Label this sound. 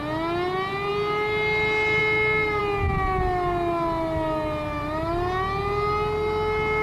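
siren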